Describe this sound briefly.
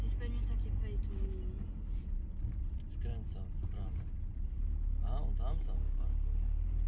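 Car driving in town, heard from inside the cabin: a steady low rumble of engine and tyres on the road.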